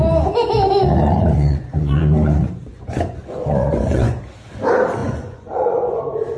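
A dog vocalizing in play: low growls mixed with higher drawn-out calls, in several bouts of a second or two.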